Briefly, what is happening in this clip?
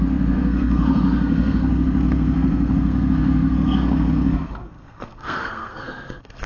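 Motorcycle engine idling steadily close by, its pitch unchanging.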